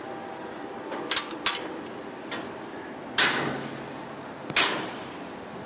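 Footsteps on a container gantry crane's steel grating walkway: two light taps about a second in, then two loud metallic hits, about three and four and a half seconds in. A steady hiss runs underneath.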